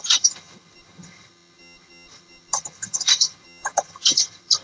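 Typing on a computer keyboard: a short run of key clicks, a pause of about two seconds, then another quick run of keystrokes.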